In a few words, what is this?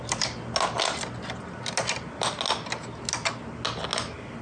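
Lego bricks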